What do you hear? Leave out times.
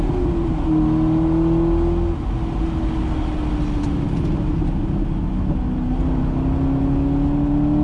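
2008 Corvette Z06's 7.0-litre LS7 V8 pulling hard under track acceleration, heard from inside the cabin. Its pitch climbs and drops back at each upshift of the manual gearbox.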